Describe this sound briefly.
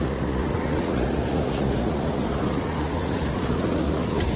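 Steady rush of water spilling over a low concrete dam, with a few faint ticks.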